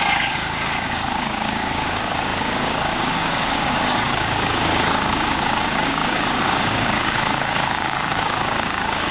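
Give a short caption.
Airbus Helicopters EC135 P2+ with twin Pratt & Whitney Canada PW206B turboshaft engines, running at take-off power as it lifts off the grass and hovers low. Steady turbine and rotor noise.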